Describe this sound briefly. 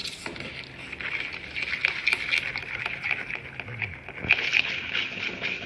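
A black spatula stirs and scrapes a butter and chocolate mixture in an aluminium pan on a gas stove.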